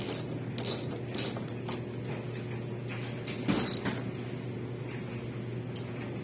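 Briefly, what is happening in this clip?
Irregular mechanical clicks, knocks and creaks from parts of a front-loading washing machine being handled, over a steady low hum.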